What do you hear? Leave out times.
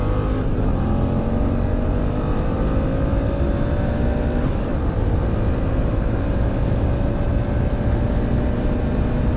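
Motorcycle engine at full throttle.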